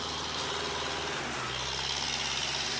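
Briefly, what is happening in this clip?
Belarus tractor's diesel engine running steadily under load as it pulls a trolley heavily loaded with sugarcane.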